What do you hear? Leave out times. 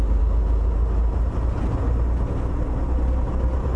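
Semi-truck diesel engine and road noise heard from inside the cab while driving, a steady low drone.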